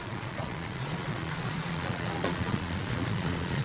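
Steady low motor rumble, with a faint click about two and a half seconds in.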